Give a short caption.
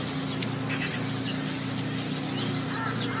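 Birds calling.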